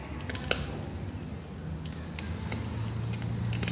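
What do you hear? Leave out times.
A kitten crunching and gnawing on a small bone.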